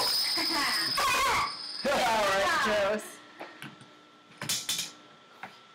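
Excited voices shrieking and shouting over a game win, loud and in two bursts in the first three seconds. After that come a few sharp clicks or knocks.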